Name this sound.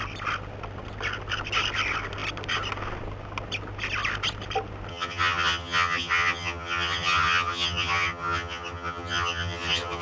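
brambling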